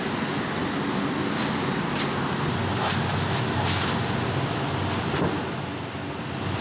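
Steady hum of refrigeration fans and machinery in a frozen-fish cold store, with a few short knocks, the sharpest about five seconds in.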